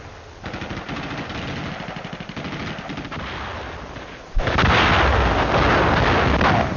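Battle sounds on a wartime newsreel soundtrack: rapid gunfire rattling, then a little past halfway a sudden loud blast followed by heavy continuous firing, with another short burst near the end.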